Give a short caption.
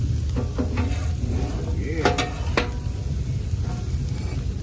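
Food sizzling on a hot flat-top griddle while a metal spatula scrapes and chops across the cooking surface, turning diced plant-based steak tips. The hiss is steady.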